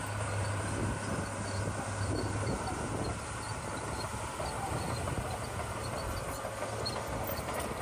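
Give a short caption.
Crawler bulldozer's diesel engine running steadily under load with a low hum, as the machine pushes loose crushed gravel with its blade.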